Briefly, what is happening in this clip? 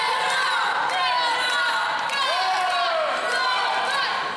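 Wrestling crowd talking and calling out over one another, many voices at once, with a few scattered thuds.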